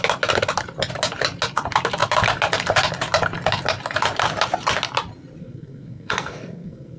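Metal spoon stirring a thin mayonnaise-and-milk sauce in a glass bowl, knocking against the glass in a fast run of light clicks. The clicking stops about four and a half seconds in, and one more single tap follows a second later.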